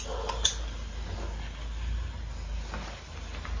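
Hand-cranked cast-iron corn mill grinding fresh, soft corn kernels: two sharp metallic clicks in the first second, then a faint, steady grinding.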